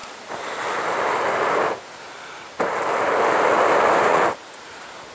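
A man blowing hard into smouldering coals in a hollow burned into a wooden stump, to fan them into flame and keep the bowl burning out: three long rushes of breath about a second and a half each, with a fourth starting near the end. A small click just after the start.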